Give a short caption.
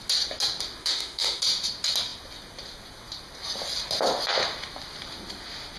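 Scuffling and scattered clicks and knocks from a dog playing with a baby on a hardwood floor, with a few short noisy rushes.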